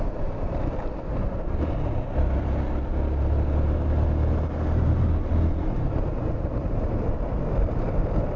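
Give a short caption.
Yamaha motorcycle engine accelerating.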